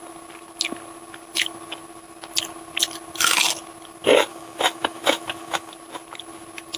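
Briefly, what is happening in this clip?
Close-miked eating sounds of Maggi noodles.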